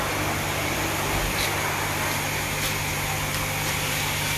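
Steady low hum of the self-serve car wash bay's pump equipment feeding the foaming brush, with the brush scrubbing soapy bodywork.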